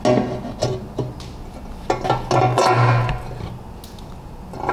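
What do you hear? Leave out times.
Cordless impact wrench hammering bolts tight on a car's underbody, in repeated bursts.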